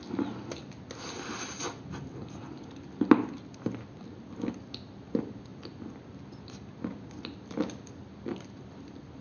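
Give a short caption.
A person biting and chewing a dried cookie made of Cambrian clay: crisp crunches and clicks scattered throughout.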